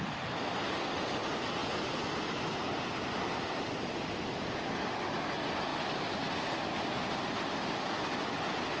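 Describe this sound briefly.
Stormy sea surf: waves breaking and washing up the beach in a continuous rush that swells and eases.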